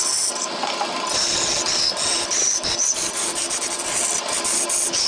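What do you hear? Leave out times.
A wooden vase blank spinning on a lathe being sanded by hand: a steady hissing rub, broken by many brief gaps as the pressure comes off, over a faint steady hum.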